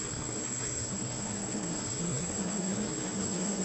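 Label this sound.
ambience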